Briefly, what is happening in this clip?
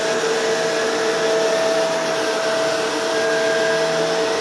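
Shark Rotator NV752 upright vacuum cleaner switched on.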